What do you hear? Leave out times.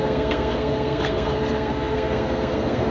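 Kitchen range-hood extractor fan running with a steady, multi-toned hum.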